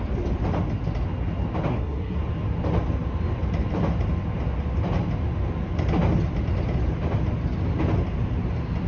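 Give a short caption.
JR Kyushu 813 series electric train running at speed.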